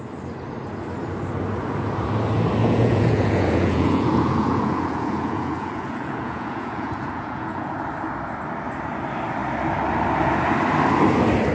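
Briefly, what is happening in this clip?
Road traffic: vehicles passing along the road.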